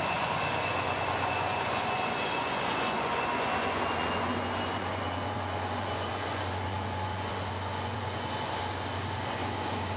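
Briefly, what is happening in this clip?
HŽ series 2044 diesel-electric locomotive running as it hauls the night train past.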